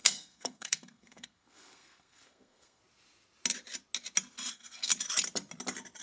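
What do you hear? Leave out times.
Metal parts of a garbage disposal's sink mounting assembly (stainless sink flange, mounting rings and screws) being handled: scattered clinks, rattles and scrapes in irregular bursts.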